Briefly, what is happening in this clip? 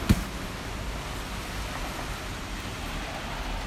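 Steady hiss of a rainy city street with traffic.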